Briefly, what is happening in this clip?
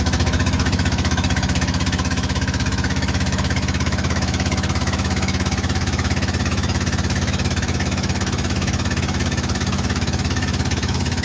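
Wooden river boat's engine running steadily, heard from on board, over a steady hiss of water and wind.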